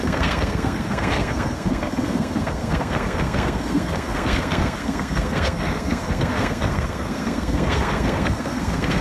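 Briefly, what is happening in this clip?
Erickson S-64 Air-Crane heavy-lift helicopter hovering overhead: a loud, steady rotor and turbine noise with a thin high whine over it.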